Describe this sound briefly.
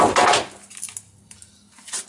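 Wooden boards being shifted and rummaged in a lumber pile: scattered knocks and short scrapes of wood on wood.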